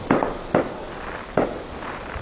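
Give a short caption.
Fireworks display.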